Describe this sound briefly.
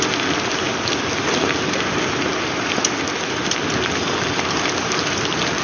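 Bicycle riding along a wet asphalt path in the rain: a steady wet hiss from the tyres and rain, with many light clicks and rattles and a few sharper knocks.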